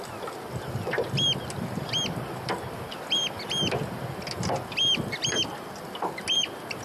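Eurasian oystercatcher calling: a string of short, shrill, ear-piercing piping notes, one every half second to a second, starting a little over a second in.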